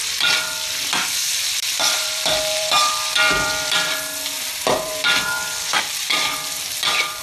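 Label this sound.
wok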